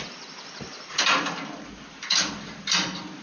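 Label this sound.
metal knocking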